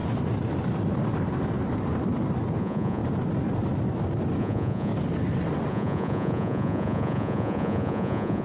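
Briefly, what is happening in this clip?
Steady wind rush on an action-camera microphone aboard a moving motorcycle, over the bike's engine and road noise. It holds an even level throughout, with no change in pace.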